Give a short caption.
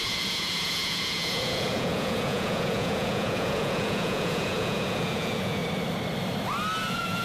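Jet turbine whine on an airfield flight line: steady high-pitched tones over a rushing hiss.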